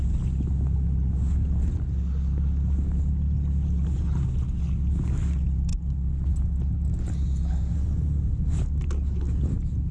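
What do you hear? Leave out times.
Steady low rumble on a fishing boat in the wind, with scattered light clicks and splashes as a bucktail spinner lure is cast and reeled in on a baitcasting reel.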